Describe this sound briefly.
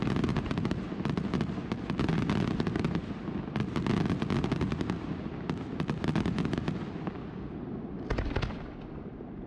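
Aerial fireworks display.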